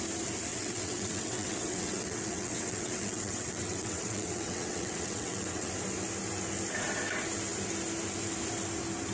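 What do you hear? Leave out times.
Onion-tomato masala sizzling gently in a nonstick pan over a steady low hum, with a few sharp clicks of a wooden spatula against the pan.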